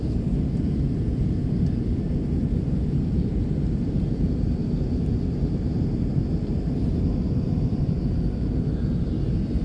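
Steady low roar of an Airbus A320's engines and rushing airflow, heard from inside the passenger cabin in flight.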